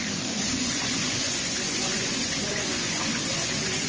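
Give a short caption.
Steady hiss of running water trickling into a fish-fry tank, with scattered small ticks of splashing.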